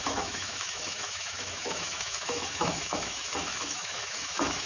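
Sliced onions and chopped tomatoes sizzling in butter in a pan, with a wooden spatula scraping through them in repeated stirring strokes.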